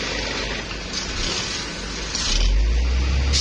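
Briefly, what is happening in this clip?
Concrete mixer truck running steadily as wet concrete is discharged down its chute, with scattered sharp clicks.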